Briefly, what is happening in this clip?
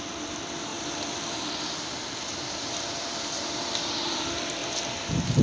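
Steady mechanical hum and hiss of air-conditioning units running.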